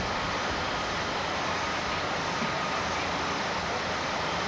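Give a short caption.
Steady noise of heavy machinery and diesel engines working across a demolition site, with a few faint steady whines and indistinct voices in the mix.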